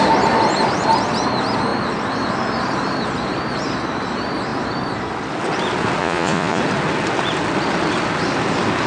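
An electric commuter train fading away as it leaves, with a bird singing a quick run of repeated rising-and-falling whistled notes over it for about the first five seconds. After that, a steady outdoor hiss with a few scattered bird chirps.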